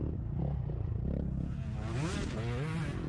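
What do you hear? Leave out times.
Dirt bike engines revving up and down as riders pass in turn.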